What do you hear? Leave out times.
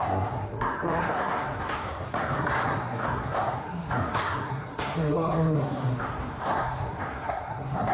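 Table tennis ball being hit back and forth with rubber-faced bats and bouncing on the table during rallies: a quick, irregular run of sharp clicks, with voices talking underneath.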